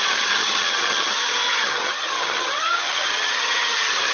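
Echo 58V battery-powered chainsaw cutting through a thick log, its motor whine dipping and rising as it bogs under the load. The power seems to fluctuate during the cut.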